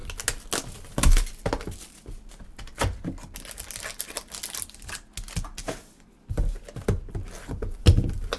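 Foil trading-card pack wrappers and box packaging crinkling and tearing as card boxes are handled and opened, with irregular clicks and rustles throughout. A couple of heavy thumps stand out, about a second in and near the end.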